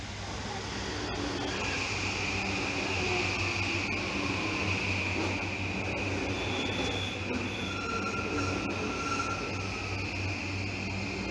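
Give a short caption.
A Toei 5500-series electric train pulls into the platform and brakes.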